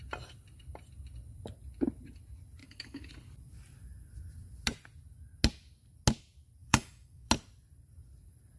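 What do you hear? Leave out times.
A knife chopping on a wooden board.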